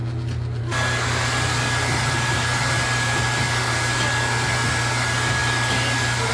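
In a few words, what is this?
hair dryer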